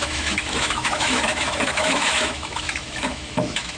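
Metal rod stirring wet lime putty in a galvanised steel bin: a run of wet sloshing with small scrapes and clicks of the rod on the bin. One stronger knock comes a little before the end.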